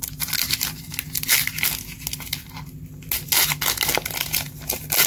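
Foil wrapper of a Donruss Optic trading-card pack being torn open and crinkled by hand: a run of short rips and crackles, the loudest tearing near the end.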